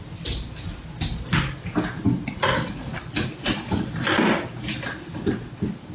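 Scattered light clatters and knocks of small household objects: toy pots and utensils rummaged in a toy box, and chopsticks tapping a plate, with the loudest knock about four seconds in.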